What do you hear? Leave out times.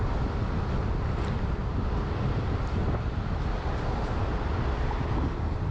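Heavy rain with strong wind buffeting the microphone in a steady, loud rush. Motor vehicles pass on the road.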